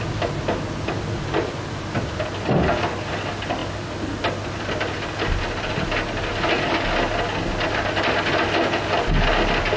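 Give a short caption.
Rain falling and pattering, a dense run of fine taps over a steady hiss.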